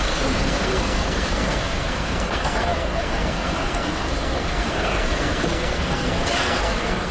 Salengro - Marietton, Lyon, France - Place de paris
Market in Place de Paris